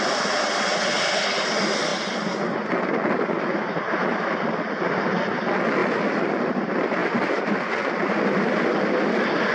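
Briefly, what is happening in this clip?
Airbus A350-900's Rolls-Royce Trent XWB turbofan engines running at low taxi thrust: a steady jet rush with a high whine.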